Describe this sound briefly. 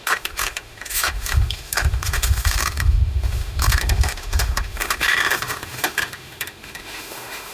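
Clinks, clicks and knocks of thin folding aluminium camp gear being unpacked and handled, mixed with rustling of fabric bags.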